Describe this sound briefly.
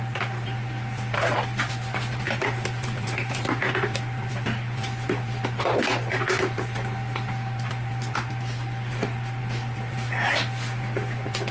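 Plastic parts and padded fabric seat of a Fisher-Price cradle-and-swing being handled and screwed together.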